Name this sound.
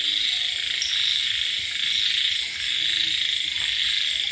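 frog chorus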